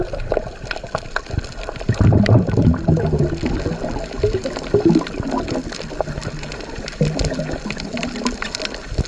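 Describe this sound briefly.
Water splashing and bubbling against a GoPro camera as snorkelers swim near the surface.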